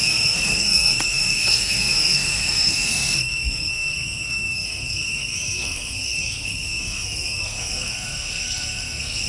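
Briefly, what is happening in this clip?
Insects trilling steadily in a high, even tone.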